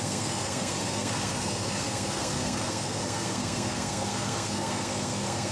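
Air compressor running with a steady, unchanging hum.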